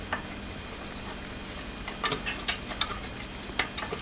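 A few faint, sharp clicks and ticks: small metal handling noises as a resistor lead on an amplifier's metal chassis is worked at and tugged in an effort to free it from its terminal. They come bunched about two seconds in and again near the end.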